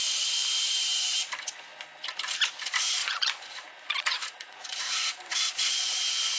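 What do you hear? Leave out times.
Cordless battery drill boring holes through soft steel, running in long steady stretches with short stops and restarts between them.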